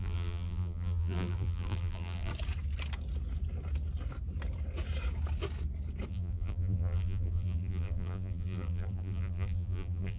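A person biting into and chewing a crunchy, crumb-coated Korean fried cheese stick, with many small crunching clicks throughout. A steady low hum runs underneath.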